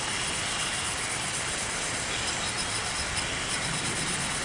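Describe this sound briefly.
Steel wool buffing the bare steel frame of a Great Neck No. 9 coping saw: a faint, steady scratching hiss.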